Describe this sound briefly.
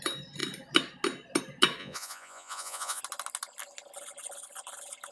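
Chipping hammer striking a stick-weld bead to knock off the slag.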